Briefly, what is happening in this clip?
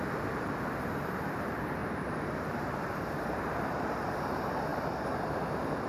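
Steady loud roar of jet aircraft turbine noise, with a thin high whine above it.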